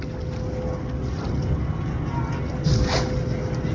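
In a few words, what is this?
wind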